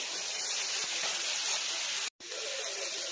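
Food sizzling on a thick iron teppanyaki griddle, a steady hiss that drops out abruptly for a moment about two seconds in.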